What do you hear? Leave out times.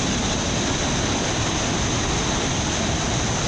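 Flash-flooded jungle stream rushing over a small cascade.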